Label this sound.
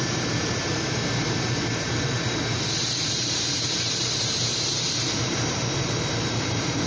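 CNC machining center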